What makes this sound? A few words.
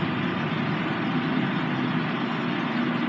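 background noise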